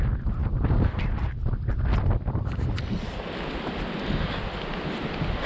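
Stormy wind buffeting the camera's microphone in gusts, a continuous rumbling noise heaviest in the first half, easing to a lighter hiss later.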